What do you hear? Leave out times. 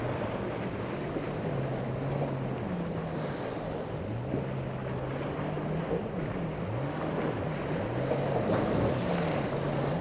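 Motorboat engine running at a steady idle.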